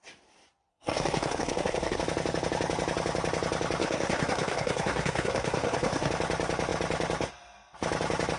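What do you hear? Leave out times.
Air-over-hydraulic jack on a shop press.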